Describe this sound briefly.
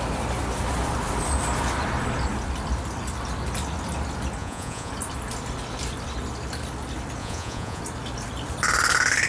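Northwestern crows pecking peanuts from a ceramic dish: a few sharp beak taps and clicks over a steady low background rumble.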